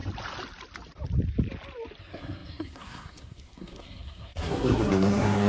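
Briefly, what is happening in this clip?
Lake water splashing and sloshing around a jet ski as a rider clambers aboard, with wind on the microphone and irregular knocks and splashes.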